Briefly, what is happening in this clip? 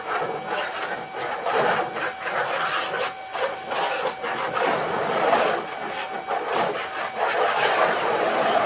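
Small electric pressure washer running, its jet hissing as it sprays wooden deck boards, over a steady motor hum.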